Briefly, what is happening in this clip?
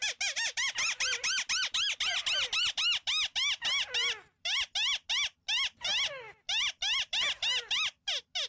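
Crakes calling.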